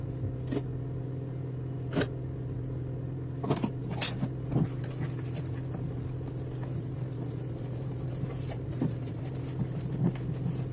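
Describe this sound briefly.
A sieve and a spoon clinking and scraping against a glass mixing bowl as flour is sifted and stirred into a batter.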